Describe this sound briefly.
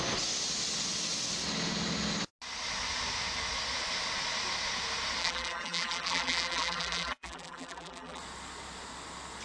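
Passenger train running, heard from inside the carriage: steady rolling noise.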